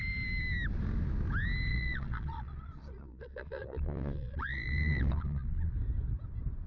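Riders screaming on a Slingshot reverse-bungee ride: three long, high, steady-pitched screams, the first right at the start and the others about one and a half and four and a half seconds in. Wind rushes over the on-board microphone throughout, and shorter gasps and laughs follow near the end.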